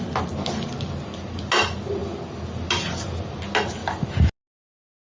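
A hand mixing chopped food in a stainless steel bowl: soft rustling with a few sharp clinks against the steel. The sound cuts off suddenly near the end.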